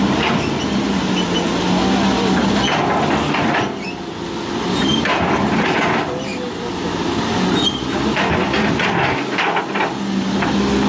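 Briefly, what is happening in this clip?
Caterpillar 320C excavator's diesel engine working under hydraulic load, its pitch stepping up and down repeatedly as the boom and bucket move. Scattered sharp cracks and clanks sound throughout.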